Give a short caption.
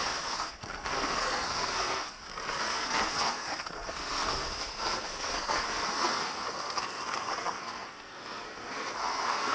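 Skis scraping and hissing over firm snow on a downhill run, mixed with wind rushing over the camera microphone.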